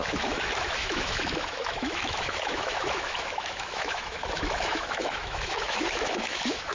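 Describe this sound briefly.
Flowing river water with a hooked Atlantic salmon splashing and thrashing at the surface close by.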